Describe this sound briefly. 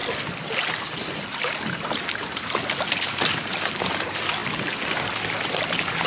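Water lapping with a steady hiss and small irregular splashes.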